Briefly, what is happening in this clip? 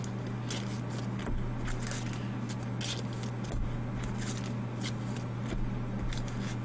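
Scattered light clicks and taps from hands working at a desk, a few sharper than the rest, over a steady low electrical hum.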